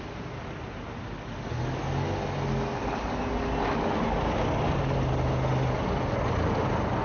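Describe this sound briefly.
Mercedes-Benz B-Class car driving slowly up a brick-paved driveway, its engine and tyre noise growing louder as it approaches.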